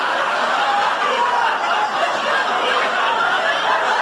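Sitcom studio audience laughing in one long, even wave, the reaction to a punchline.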